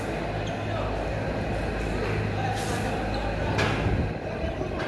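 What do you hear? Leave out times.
Indistinct voices of people talking in a gym, over a steady low hum.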